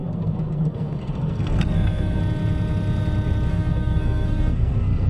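Houseboat's inboard diesel engine starting, its glow plugs preheated, then idling steadily at about 1000 rpm. A thin high steady tone sounds over it from about two to nearly five seconds in.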